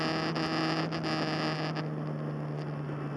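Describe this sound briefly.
Drone propellers and motors humming steadily, heard close from the aircraft's own camera, with small pitch changes as the throttle shifts.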